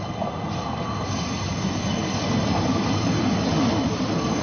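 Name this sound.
train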